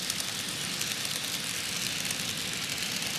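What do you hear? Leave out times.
An N-scale model coal train of empty hoppers behind diesel locomotives running along the track: a steady hissing whir of wheels on rail and motor.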